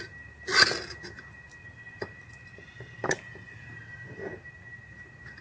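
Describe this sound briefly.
Small garden trowel scooping soil and pushing it into a glass jar: a few scattered scrapes and clinks against the jar.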